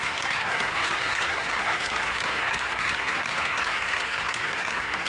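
Audience applauding: dense, loud clapping from many hands that starts just after the beginning and holds steady.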